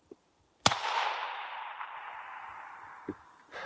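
.222 rifle shot: a single sharp crack about a second in, with its echo rolling away and fading over more than two seconds. The rifle's scope had been knocked off zero, shooting 10 cm high and 10 cm right at 100 m, so the shot missed.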